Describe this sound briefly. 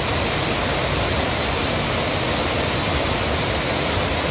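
Waterfall water rushing steadily over rock tiers as an unbroken wash of noise.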